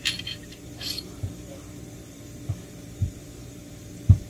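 Sharp metallic clicks of pistol parts as the recoil spring assembly and barrel come out of the slide of a Smith & Wesson M&P Shield .45. Then several dull thuds as the parts are set down on a padded mat, the last one the loudest.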